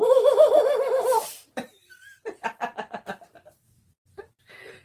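A loud, wavering, high-pitched vocal note lasting about a second and a half, then laughter in short choppy bursts.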